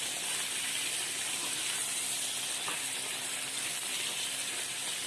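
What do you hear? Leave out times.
Eggplant slices sizzling steadily as they fry in hot oil in a wok, with a few faint clicks as a spatula turns them.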